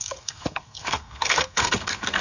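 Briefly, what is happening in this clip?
Handling noise as a person moves about and handles gear in a small ice-fishing shelter: rustling and clattering in short, irregular bursts.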